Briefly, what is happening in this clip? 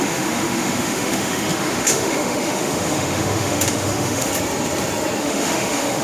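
Large steel pot of water at a rolling boil with dumplings cooking in it: a steady rushing bubbling.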